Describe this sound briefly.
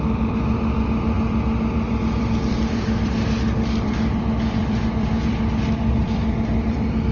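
Steady, even hum of idling vehicle engines.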